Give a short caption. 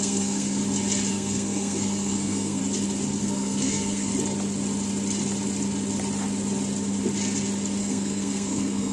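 Electric tabletop wet grinder running steadily, its two stone rollers turning in the steel drum as soaked urad dal is poured in and begins to grind, with a steady motor hum under the rubbing of stone on dal.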